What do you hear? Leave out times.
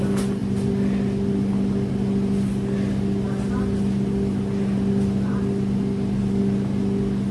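A steady low hum holding one pitch, with a few faint light clicks over it.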